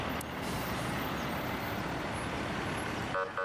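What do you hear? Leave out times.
Fire trucks' engines running and pulling away, with heavy engine and road noise.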